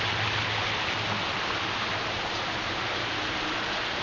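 Artificial waterfall on a rock-walled mini-golf course, pouring with a steady, even rush of falling water.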